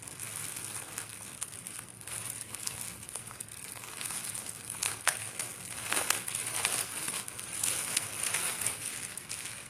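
Plastic wrapping crinkling and rustling in irregular bursts as a garment is handled and unwrapped, with a few sharper crackles about four and a half to six seconds in.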